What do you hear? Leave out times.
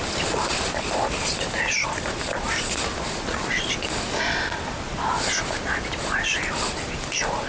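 Soft whispering by a woman, with scattered faint clicks and rustles from small handling noises.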